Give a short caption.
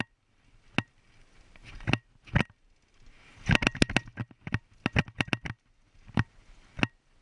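2014 Devinci Jackson RC mountain bike ridden over dirt and wooden plank features.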